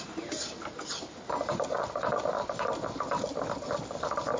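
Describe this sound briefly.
Metal spatula clinking and scraping against an aluminium kadai while a cabbage-and-potato curry is stirred. A few scattered clinks come first.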